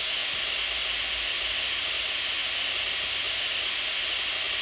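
Steady white-noise hiss, strongest high in the treble, running unbroken and even.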